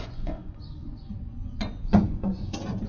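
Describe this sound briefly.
Scattered light clinks and knocks of small hard objects being handled, busiest in the latter half, with faint bird chirps in the background.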